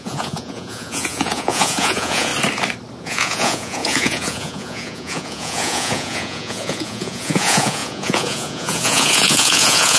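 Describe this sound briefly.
Cardboard box's zip tear strip being pulled and torn away, with a few sharp clicks.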